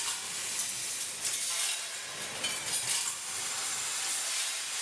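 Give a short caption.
Vibration disk (vibratory bowl) feeders of a packing machine running, small metal parts rattling and clinking as they are fed: a dense, steady clatter and hiss with many small clicks.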